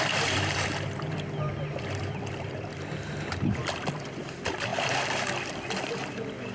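Hooked paddlefish thrashing and splashing at the side of the boat as it is pulled in and gaffed, with a sharp knock about three and a half seconds in, over a steady low motor hum.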